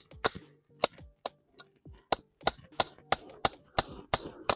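Hammer striking thin wooden slats, a dozen or so sharp knocks at about two to three a second, as the slats are fixed together into a frame.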